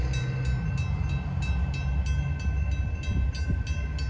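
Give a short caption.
Railroad crossing warning bell ringing in a steady, even rhythm as the crossing flashers and gates activate.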